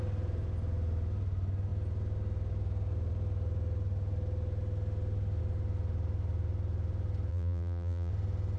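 Polaris Ranger side-by-side's engine running at a steady low drone as the vehicle drives slowly, with a steady higher whine above it.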